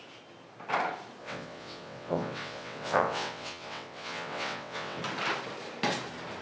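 Paper sheets and photographic prints being handled, shuffled and slid across a desk: a run of irregular rustles and light slaps, the loudest a little after three seconds in.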